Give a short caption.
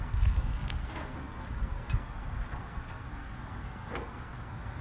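Steady hiss from a lit gas grill with a whole flounder cooking face down in a metal grill basket, and a few light metallic knocks as the basket is handled on the grates. A low wind rumble on the microphone runs under it.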